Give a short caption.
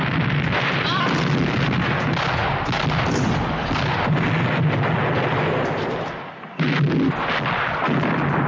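Artillery barrage from old wheeled field guns: guns firing and shells exploding in quick, overlapping succession over a steady low drone.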